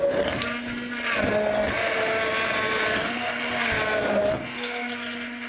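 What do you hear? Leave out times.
Kenwood immersion blender running in its plastic beaker, puréeing fresh herbs and greens in warm water. Its motor pitch shifts up and down several times as the blade works through the mixture.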